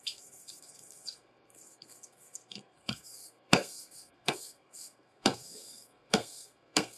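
Paper towel soaked in isopropyl alcohol rubbed over graphics-card parts in short, brisk scrubbing strokes, about one a second, growing sharper from about two and a half seconds in.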